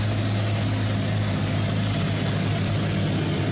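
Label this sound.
car engine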